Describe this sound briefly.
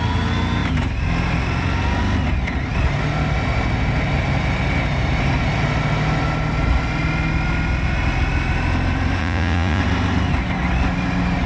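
Honda ST1300 Pan European's V4 engine running under way in traffic, its pitch rising and falling as the bike slows and speeds up, over a steady rumble of road and wind noise.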